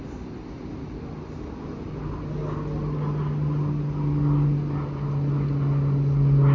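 A tram approaching: a steady low electric hum comes in about one and a half seconds in and grows louder.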